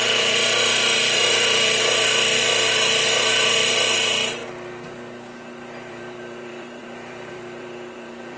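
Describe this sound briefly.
A shop hydraulic press's pump running with a steady whine.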